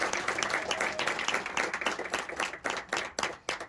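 A small group applauding, the claps thinning out to a few scattered ones near the end.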